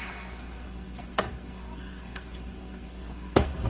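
Electric hand mixer spinning down as it is switched off, then quiet with a few sharp clicks and knocks: one about one and a half seconds in and a couple near the end, as the mixer and plastic bowl are handled.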